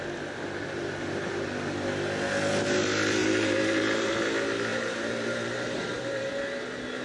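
Motor vehicle engine passing close by in street traffic: the engine hum and tyre noise grow louder to a peak about two and a half to three and a half seconds in, then fade.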